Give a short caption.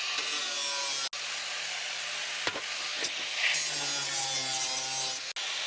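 Power tool cutting aluminium treadplate, a loud noisy cutting sound with short pauses between passes.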